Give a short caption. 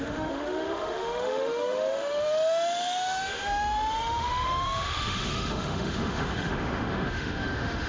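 Twin Castle 2028 800kv brushless motors of an electric go-kart whining under acceleration.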